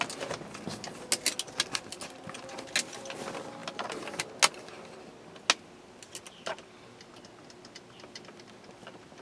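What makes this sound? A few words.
steering wheel parts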